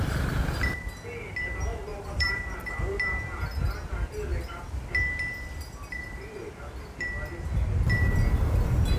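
Wind chime ringing, about nine clear high notes struck irregularly, each ringing briefly and fading. Wind rumbles on the microphone in the first second and again near the end.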